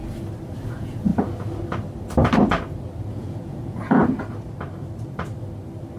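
A few knocks and clunks of things being handled and set down. The loudest are two close together about two and a half seconds in, then one more about four seconds in.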